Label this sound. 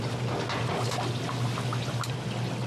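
frying oil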